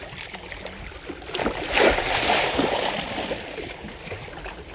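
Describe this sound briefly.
Hooked lemon shark thrashing at the surface beside the boat.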